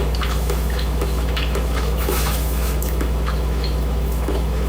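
Someone chewing a bite of egg tart: small crunches and clicks of the crisp, flaky pastry crust, with a noisier stretch about two seconds in. A steady low hum runs underneath.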